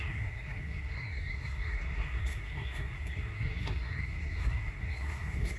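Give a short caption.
Outdoor garden ambience fading in.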